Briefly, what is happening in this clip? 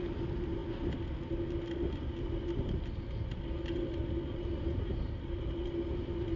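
Steady road traffic noise heard while moving along a street, with a low hum that runs on with short breaks.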